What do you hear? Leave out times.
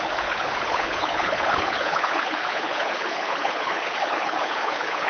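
Shallow woodland stream running steadily over rocks.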